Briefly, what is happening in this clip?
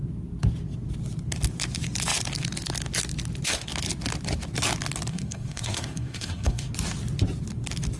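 Shiny foil wrappers of Donruss Optic baseball card packs being torn open and crinkled by hand.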